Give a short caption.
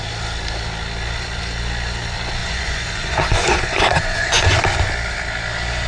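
Small dinghy motoring fast over open sea: a steady low engine hum under rushing water and spray.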